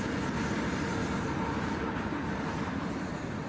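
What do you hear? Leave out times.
Freight train of mixed cars rolling past and moving away: a steady rumble and rattle of steel wheels on the rails.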